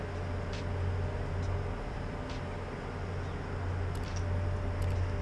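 Steady low engine drone with a fainter hum above it, and a few faint ticks.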